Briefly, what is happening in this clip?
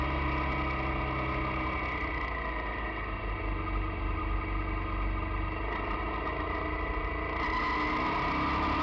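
Motorcycle engine running under way, heard from a camera mounted on the bike.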